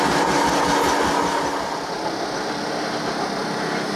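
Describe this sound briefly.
Czech Railways class 362 electric locomotive hauling passenger coaches as it gets under way.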